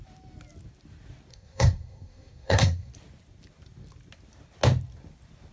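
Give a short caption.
Large knife chopping raw chicken on a wooden chopping block: five sharp chops, unevenly spaced.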